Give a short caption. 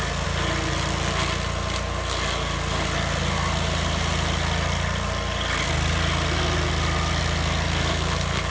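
Vermeer stump grinder's engine running at work while its cutter wheel grinds into a stump.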